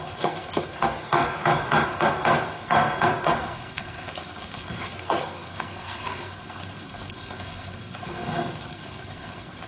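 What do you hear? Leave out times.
Cleaver chopping green leaves on a bamboo cutting board.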